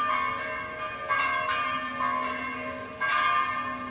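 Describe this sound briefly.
Several church bells ringing together in a continuous peal of overlapping strikes, with the deep hum of a large bell swelling and fading at a slow, even pace.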